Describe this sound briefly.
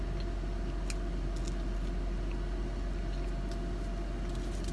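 Steady low hum of a car idling, heard from inside the cabin.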